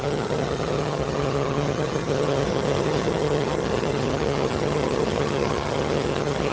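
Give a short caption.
Bobcat S770 skid-steer loader's diesel engine running steadily as the machine drives and turns on gravel, a steady hum with a steady whine over it.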